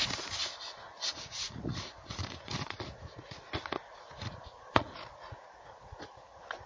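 Footsteps and rustling through grass and brush, with irregular crackles and handling knocks on a hand-held phone's microphone; the sharpest knock comes about four and a half seconds in.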